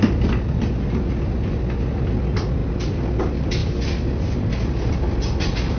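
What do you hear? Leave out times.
Steady low rumble with a few light clicks and taps scattered through it, about four in all, as small parts and wiring are handled at the connection compartment of a wall-mounted solar inverter.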